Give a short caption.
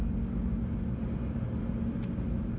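Car engine and tyre noise heard from inside the cabin as the car pulls away from a stop and drives at steady speed, a continuous low rumble with a hum that shifts in pitch.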